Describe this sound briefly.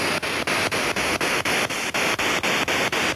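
P-SB7 spirit box sweeping through radio stations: a steady rush of static, chopped into rapid even steps as it jumps from channel to channel.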